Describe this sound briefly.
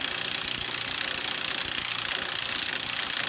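Cordless impact gun hammering steadily at low speed on a very tight lawn mower blade bolt, which is only slowly coming loose.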